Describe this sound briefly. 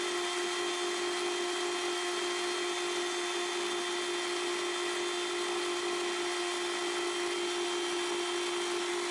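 Countertop blender motor running steadily at one pitch as it churns whipping cream on its way to butter.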